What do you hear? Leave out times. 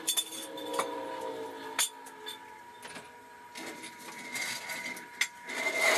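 Metal clinks and knocks of a hydraulic floor jack and jack stands being handled as a truck is let down.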